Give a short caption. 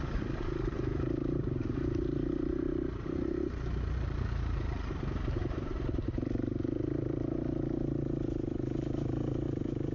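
Dirt bike engine running steadily under way at a near-constant pitch.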